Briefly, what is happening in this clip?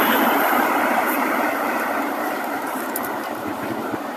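A car driving past close by.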